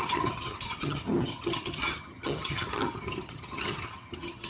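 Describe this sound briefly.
Long spoons stirring ice cubes in two tall glasses of milk: a rapid, continuous clinking and rattling of spoon against ice and glass.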